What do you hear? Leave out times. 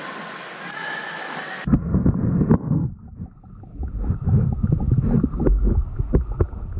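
Splashing of a swimmer's freestyle strokes heard from above the water.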